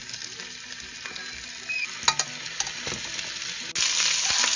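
Seasoned chicken pieces sizzling in hot oil in a nonstick pan, with a couple of sharp clicks from the metal tongs as pieces are set in. About four seconds in the sizzle becomes suddenly louder and fuller, the pan now crowded with browning chicken.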